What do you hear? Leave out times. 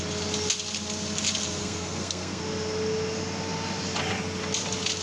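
Amphibious excavator's engine running steadily under load, with a whine that comes and goes as the arm and bucket move, and wood cracking and snapping as the bucket crushes and drags felled branches.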